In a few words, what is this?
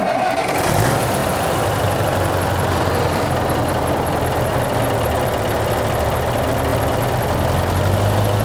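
tractor engine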